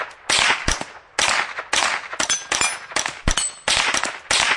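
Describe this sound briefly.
Suppressed .22 rimfire rifle fitted with an Odin Works Nav 22 suppressor, firing supersonic rounds.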